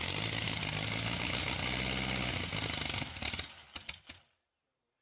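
Vintage Henderson inline four-cylinder motorcycle engine kicked over. It fires and runs steadily for about three and a half seconds, then stutters through a few uneven firings and stops about four seconds in.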